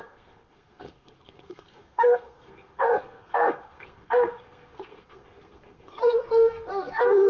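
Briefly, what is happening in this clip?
Grand Bleu de Gascogne hounds giving voice close by while hunting hare. First come a few short, separate barks.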